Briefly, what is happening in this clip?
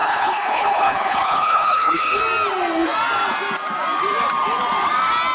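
A crowd of teenagers cheering and screaming loudly, many long high-pitched yells held and overlapping, some sliding down in pitch.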